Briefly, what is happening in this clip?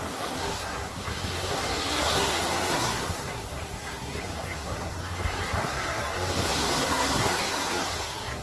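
Small sea waves washing onto a sandy shore.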